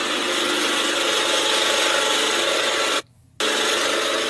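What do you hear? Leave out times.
Cloth rubbing against a phone's microphone as the phone is pressed against and moved over a jumpsuit, a steady scratchy noise.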